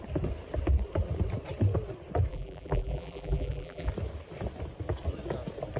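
Footsteps going down wooden steps: a string of dull thuds, roughly one or two a second.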